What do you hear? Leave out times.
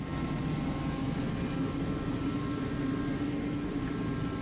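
Steady machinery hum on an airport apron, from aircraft or ground equipment running, with several steady whining tones held throughout.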